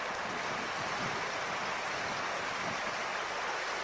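River water running over rocks: a steady, even rushing.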